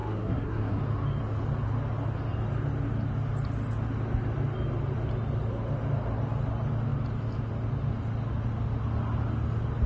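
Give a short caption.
Steady low engine drone from distant firefighting aircraft working over the lake.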